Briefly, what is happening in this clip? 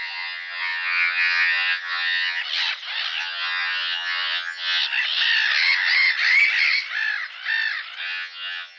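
Gulls calling.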